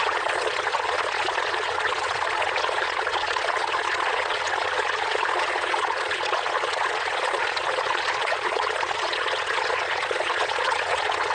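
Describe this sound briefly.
Water running steadily into a fish tub: a continuous trickling splash with no breaks.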